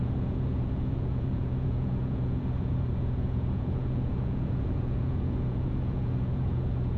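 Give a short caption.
Ikarus C42 light aircraft's engine and propeller droning steadily, heard inside the cockpit on final approach.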